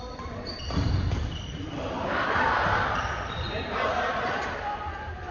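Badminton rallies on a gymnasium's wooden floor: sharp clicks of rackets striking shuttlecocks and short high squeaks of sneakers on the floor, with voices echoing in the hall, loudest around the middle.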